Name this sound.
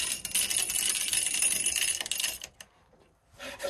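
fishing reel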